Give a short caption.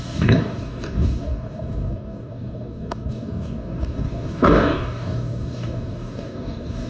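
Doors of a 2017 Chevrolet Silverado 1500 pickup being shut.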